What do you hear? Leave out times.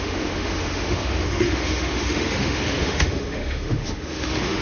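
Steady low rumble of a car heard from inside the cabin, with a few short sharp clicks.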